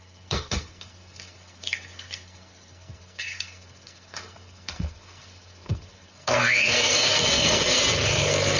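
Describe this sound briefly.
A few light knocks and taps.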